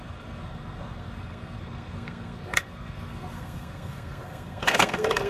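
Plastic toy race-car track pieces clattering and clicking near the end, over a steady low rumble, with one sharp click about halfway through.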